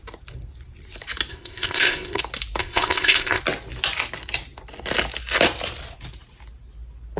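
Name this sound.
plastic wrap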